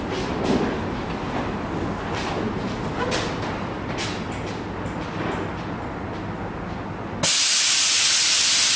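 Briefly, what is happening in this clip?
Air suspension letting out compressed air as the car lowers.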